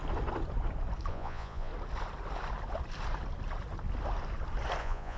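Wind buffeting the microphone over the rush and splash of water along a sailboat's hull while it sails, with no engine running. It starts abruptly about a quarter second in.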